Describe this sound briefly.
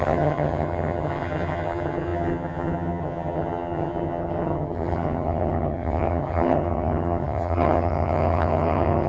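Modified Jeep Cherokee off-roader's engine working under load as it crawls on big mud tyres through mud and snow.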